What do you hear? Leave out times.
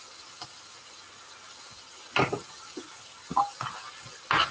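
Kitchen knife cutting button mushrooms on a wooden chopping board: a handful of short, sharp knocks of the blade and mushrooms on the board at uneven intervals.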